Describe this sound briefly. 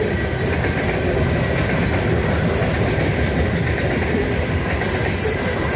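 A freight train of open-top coal hopper cars rolling past: a steady rumble of steel wheels on rail, with irregular clicking from the wheels and a thin, steady wheel squeal.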